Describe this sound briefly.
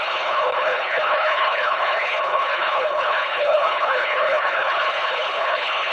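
Realistic TRC-474 CB radio receiving voice traffic: garbled, distant voices over steady static, thin and narrow-band through the radio's small speaker.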